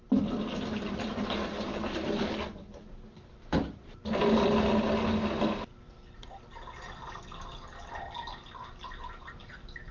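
Ferric chloride etchant being poured from a bottle into a container, in two pours of about two and a half seconds and a second and a half, with a short knock between them.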